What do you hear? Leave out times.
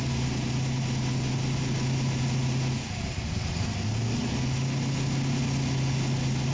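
The V8 engine of a V8-swapped Mazda Miata running, its speed stepping up from idle to a higher held speed and back down several times.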